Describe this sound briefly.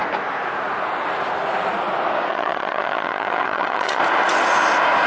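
Road traffic passing on a multi-lane road, tyre and engine noise.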